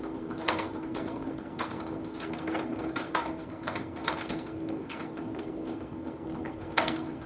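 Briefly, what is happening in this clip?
Laptop keyboard being typed on.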